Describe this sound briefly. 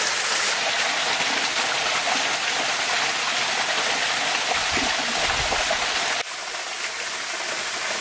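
Steady rushing of a shallow stream and a small waterfall.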